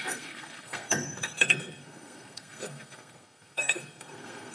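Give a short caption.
Hand tools clinking and knocking against the metal parts of a lathe's clutch assembly: a scattered series of light metallic clinks and taps, some ringing briefly.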